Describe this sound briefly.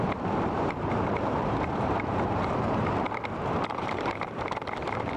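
Steady, loud wind noise on the microphone of a camera riding on a moving bicycle.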